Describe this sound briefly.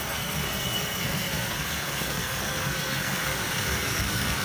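HO-scale model trains running on the layout: a steady whirr of small electric motors and wheels rolling on the rails.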